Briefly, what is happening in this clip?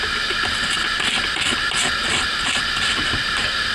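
Soft clicks and rustles of a plastic bottle of power-steering fluid being handled.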